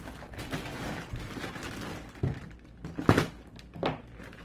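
Clear plastic bag around a brake rotor crinkling and rustling as it is handled and pulled open, with a few sharper crackles, the loudest a little over three seconds in.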